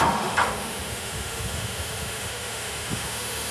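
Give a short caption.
Caterpillar 908M compact wheel loader's diesel engine running steadily while the loader arm raises and tilts the bucket.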